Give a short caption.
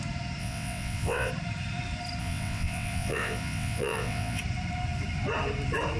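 Five short animal calls with a faint steady hum behind them. The later calls come in quick pairs.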